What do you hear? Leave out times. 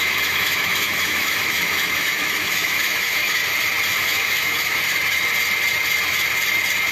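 Rice combine harvester running steadily as it cuts and threshes standing rice: a constant engine and machinery din with a steady high whine.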